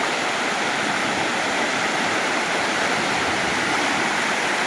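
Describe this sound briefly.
Sea waves washing onto a beach: a steady, unbroken rush of surf.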